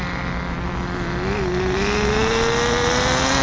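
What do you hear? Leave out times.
Small glow (nitro) engine of a 1/10 Kyosho Pure Ten GP Spider RC car running as the car is driven, its pitch rising with throttle and dropping back over and over. This is a break-in run, with the engine being revved a little higher step by step.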